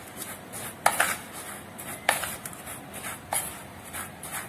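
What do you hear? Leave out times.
Metal spoon stirring dry coconut powder and cocoa powder in a bowl: a faint, gritty scraping, with a few sharp clicks where the spoon knocks the side of the bowl.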